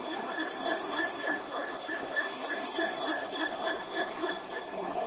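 Freightliner Class 66 diesel-electric locomotive's EMD two-stroke V12 engine running as the locomotive moves slowly past with its wagons. A high whine pulses about three times a second, then changes to a steadier, higher whine about four and a half seconds in.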